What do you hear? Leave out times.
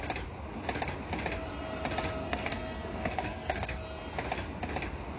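Vande Bharat Express electric train passing at close range.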